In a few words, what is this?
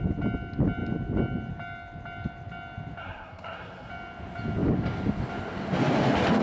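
level crossing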